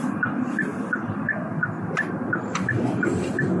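A car's turn-signal indicator ticking at about three ticks a second, alternating tick and tock, as the car signals a left turn. It sounds faint inside the cabin over low road noise, with one sharper click about two seconds in.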